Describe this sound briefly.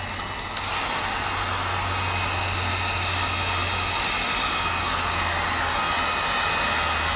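A few handling clicks.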